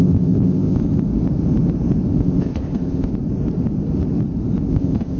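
Jet airliner's engines and rushing air heard inside the cabin during the climb just after takeoff: a steady, loud, low rumble.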